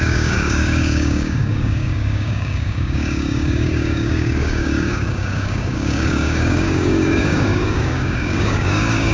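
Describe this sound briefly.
Pit bike engine being ridden hard off-road, revving up and easing off again and again as the rider works the throttle and gears.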